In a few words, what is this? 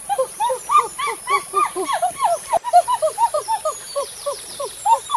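birds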